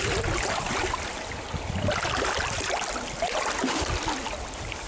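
Water trickling and splashing, with scattered small knocks and rustles.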